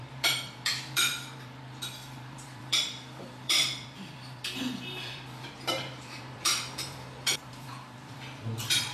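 Cutlery clinking and scraping against plates and bowls as several people eat, a dozen or so short, sharp clicks at irregular intervals, over a low steady hum.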